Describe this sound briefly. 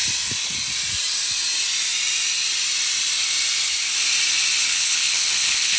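Refrigerant hissing out of a 2015 Trane XR14 air conditioner whose compressor terminals have blown.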